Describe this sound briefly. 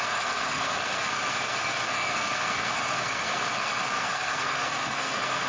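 John Deere 4230 tractor's 6404 six-cylinder diesel engine running steadily.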